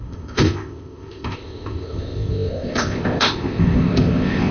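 CNC vacuum table's vacuum pump switched on with a click, then spinning up, its steady hum and rush growing louder. Two sharp clicks about two and a half seconds in.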